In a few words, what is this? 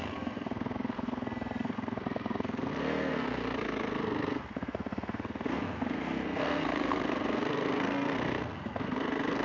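motorcycle engine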